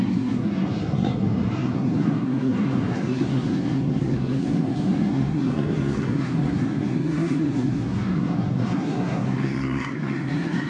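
Several racing sport motorcycles running hard through a sweeping bend, their engine notes overlapping and sliding up and down in pitch as the riders work the throttle and gears.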